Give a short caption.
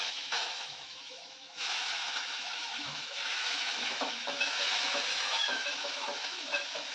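Tomato-tamarind thokku sizzling and frying in a steel pan on a gas stove, stirred and scraped with a wooden spatula.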